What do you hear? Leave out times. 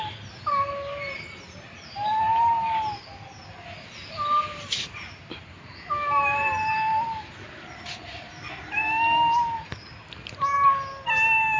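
A cat meowing over and over: a long string of short, pitched meows, many of them falling in pitch, with brief pauses between them.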